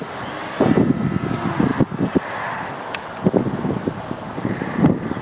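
Radio-controlled aerobatic plane (a 70-inch 3DHS Slick) flying at a distance, its motor a faint steady drone. Uneven gusts of wind buffet the microphone.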